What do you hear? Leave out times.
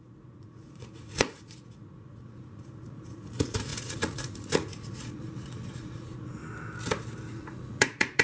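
Knife chopping onion slices into smaller pieces: scattered single strikes.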